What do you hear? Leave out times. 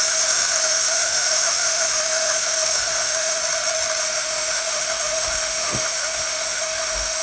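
Fidget spinner spinning on its ball bearing, a steady even whir with a clear hum.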